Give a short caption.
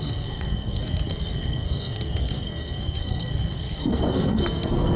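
Campfire crackling under a steady chorus of chirping crickets.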